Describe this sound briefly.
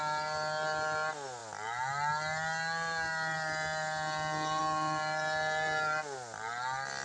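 Stihl 070 chainsaw, a big single-cylinder two-stroke. It gives a string of short, uneven revs.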